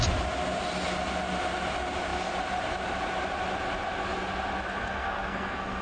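Elevated metro train crossing a steel viaduct, a steady rolling noise with a held whine, a little louder just after the start.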